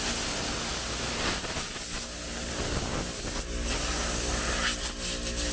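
Compressed air blasting from a blow-gun attachment to clear sand out of a car seat: a loud, steady hiss that dips briefly a few times, over a steady motor hum.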